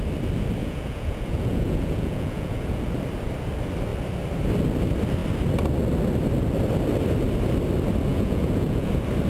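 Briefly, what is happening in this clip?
Wind buffeting a pole-mounted GoPro's microphone in tandem paraglider flight.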